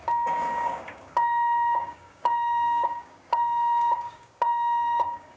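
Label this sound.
level crossing alarm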